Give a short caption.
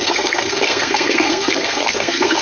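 A few low thumps.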